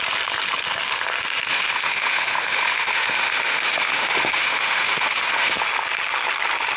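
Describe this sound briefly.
Bacon rashers sizzling in hot oil in a cast-iron skillet.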